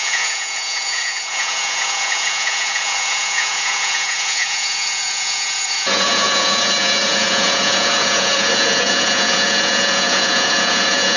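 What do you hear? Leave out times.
Band saw running steadily with a whining motor and blade.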